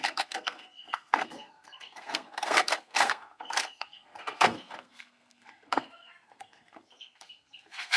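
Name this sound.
washing machine panel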